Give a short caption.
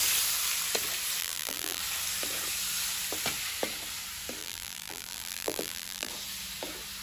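A few light clinks of utensils.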